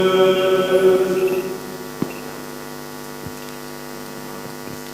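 Orthodox liturgical chant holding its final note, which dies away about a second in. A steady faint electrical hum is left behind.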